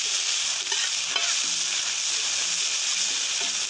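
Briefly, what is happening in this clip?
Chopped onions, curry leaves and green chillies sizzling steadily in hot oil on a tawa.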